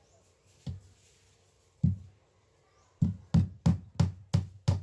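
Hammer blows on the wooden top edge of a plywood boat cabin: two single strikes, then a steady run of blows about three a second from about three seconds in.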